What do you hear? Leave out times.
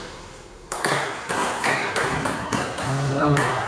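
Table tennis ball clicking back and forth off the paddles and the table in rallies, with short gaps between points.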